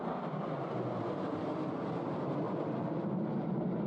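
Jet engine roar from a formation of three fighter jets flying past overhead: a steady rushing noise whose low end swells a little near the end.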